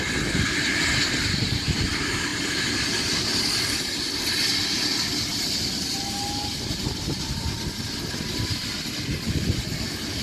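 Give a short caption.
Air ambulance helicopter running on the ground before takeoff: a steady high turbine whine that rises slowly, over a low rumble from the turning rotor.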